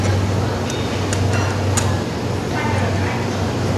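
Stainless steel lever hand juicer slowly pressing small citrus fruits, giving a few faint ticks and creaks over a steady low hum.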